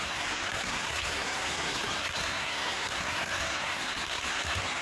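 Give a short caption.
HO scale model trains, an E5 Shinkansen set and a freight train of tank cars, running on KATO Unitrack on an elevated viaduct: a steady clattering rattle of the wheels rolling over the track.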